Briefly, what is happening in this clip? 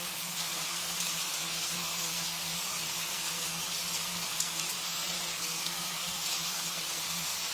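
Steady rain falling: an even hiss of many drops that neither builds nor eases, with a steady low hum underneath.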